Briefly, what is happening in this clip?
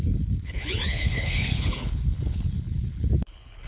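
Losi LMT RC monster truck's brushless electric motor and drivetrain whining, sweeping up in pitch with each burst of throttle, several times, over a rough rumble of the tyres churning sand and gravel.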